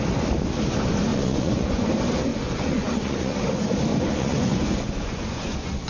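MTR East Rail Line R-train, a 9-car electric train, running past at about 100 km/h: a steady low rumble of wheels on rail, mixed with wind buffeting the microphone.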